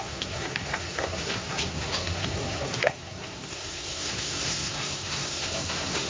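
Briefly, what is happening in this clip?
Sliced onions and ground spices sizzling in hot oil in an aluminium pot, with a silicone spatula scraping and stirring against the pot.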